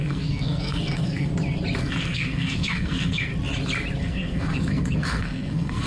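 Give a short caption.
Woodpeckers tapping on tree wood.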